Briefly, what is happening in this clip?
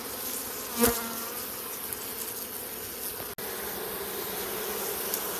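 Wild honey bees buzzing in a steady hum around their opened nest in a tree hollow, with a few sharp clicks and rustles as the honeycomb is handled.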